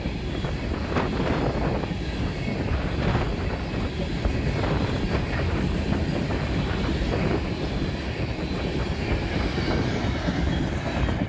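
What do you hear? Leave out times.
Freight train coal cars rolling past: a steady rumble of steel wheels on rail with irregular clickety-clack as the trucks cross rail joints, and a faint wheel squeal at times.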